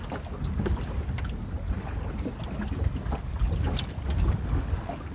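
Water lapping against a small aluminium boat's hull, with a low wind rumble on the microphone and scattered light clicks and knocks. About three and a half seconds in there is a brief swish as a fishing rod is cast.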